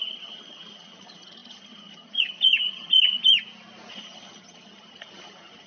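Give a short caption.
Male Himalayan shrike-babbler (red-winged shrike-babbler) calling.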